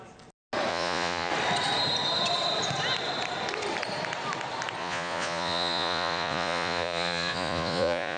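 Basketball game sound in a gym: a ball bouncing on the court with many sharp knocks, over a steady bed of voices and chatter. A high steady tone sounds twice, and the audio drops out briefly just after the start.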